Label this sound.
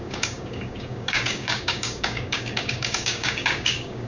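computer keyboard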